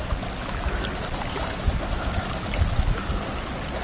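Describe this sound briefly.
Lake water lapping steadily and faintly against the shore, with a low wind rumble on the microphone and a few small clicks.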